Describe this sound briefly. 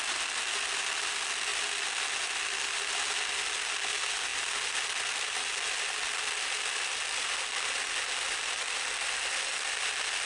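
Coarse sand grains raining steadily onto a heap of sand, making an even, unbroken patter.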